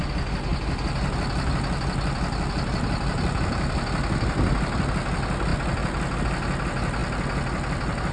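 Caterpillar C7 7.2-litre diesel of a 2007 Freightliner M2 dump truck idling steadily.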